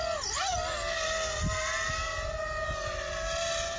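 DJI FPV drone's propellers humming in flight, a steady whine whose pitch dips and comes back up in the first second as it adjusts after descending, then holds nearly level.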